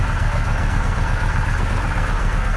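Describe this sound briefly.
A 2007 Kawasaki Vulcan 1600 Nomad's V-twin engine idling steadily.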